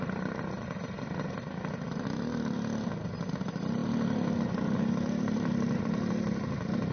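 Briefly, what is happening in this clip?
Several racing go-karts' small single-cylinder engines, among them a Tillotson 196R running on alcohol, lapping the track.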